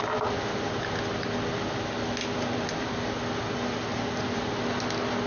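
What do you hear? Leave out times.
Light metal clicks and taps as a small wrench tightens the float-bowl nut on a clone small-engine carburetor, over a steady background hum.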